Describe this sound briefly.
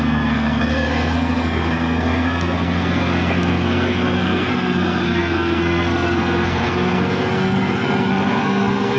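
Caterpillar D6R XL crawler bulldozer's diesel engine running under load as the dozer pushes soil with its blade.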